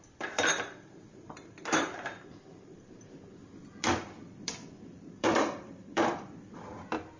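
Irregular sharp knocks and clinks, about eight of them spread across the few seconds, the loudest about two, four, five and a half and six seconds in.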